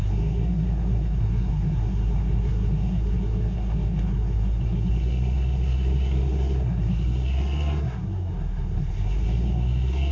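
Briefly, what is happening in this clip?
A vehicle engine running with a steady low drone, its pitch briefly bending up and down several times.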